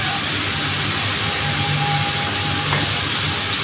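Chopped onions sizzling in hot oil in a steel wok, a steady hiss, as they fry toward a reddish-brown colour.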